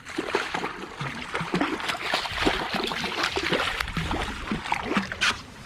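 Hooked striped bass thrashing and splashing at the surface beside a kayak, with a continuous churn of water broken by many short sharp splashes.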